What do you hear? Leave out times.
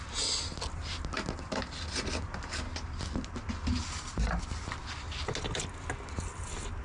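Scattered clicks and knocks of hand-tool work on an old tractor.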